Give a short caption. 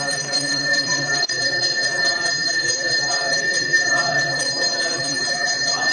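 A temple bell rings continuously at one steady high pitch, struck rapidly and without pause, as is done during the ritual bathing of a deity. Voices sound underneath.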